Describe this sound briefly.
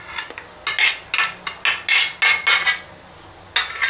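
Kitchen utensil scraping and knocking against a pot, emptying out the last of the strawberry sauce.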